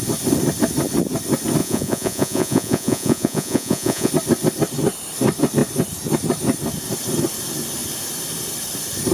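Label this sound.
propane burner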